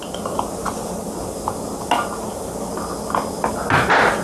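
Light plastic clicks and ticks as disc-bound punch heads are slid along and set side by side in the track of a We R Memory Keepers planner punch board. Faint ticks run throughout, with a sharper click about two seconds in and a few more close together near the end.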